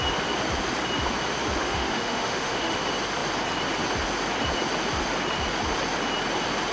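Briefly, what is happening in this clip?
Steady rushing of a rocky forest stream.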